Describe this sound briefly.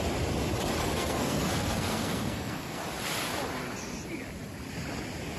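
Ocean surf washing onto the shore.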